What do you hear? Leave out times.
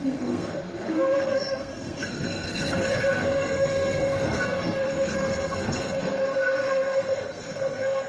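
Tram wheels squealing on a curve of track in a tunnel.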